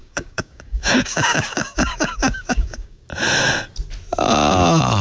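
People laughing in quick rhythmic bursts, then a hissing breath and, near the end, a long sigh that falls in pitch as the laughter winds down.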